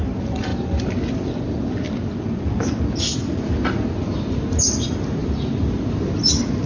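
Short, high-pitched animal chirps, four of them spaced a second or so apart, the first about three seconds in, over a faint low background murmur.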